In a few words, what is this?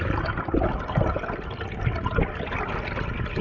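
water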